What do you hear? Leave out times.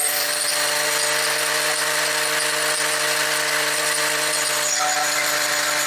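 Angle grinder mounted on a lathe's tool post running steadily, its disc grinding down a steel valve shim that spins in the lathe chuck, with the lathe running underneath. A continuous, even motor hum with a gritty grinding noise over it.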